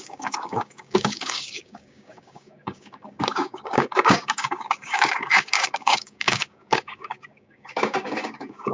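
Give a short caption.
Clear cellophane shrink-wrap crinkling and tearing as it is peeled off trading-card boxes by hand, in irregular bursts, with cardboard boxes handled in between.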